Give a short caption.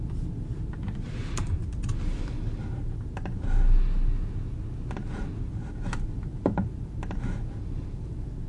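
Scattered, irregular clicks and taps of a computer mouse and keyboard at a desk.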